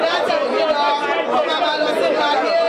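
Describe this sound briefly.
Several voices praying aloud together, overlapping into a loud, continuous chatter.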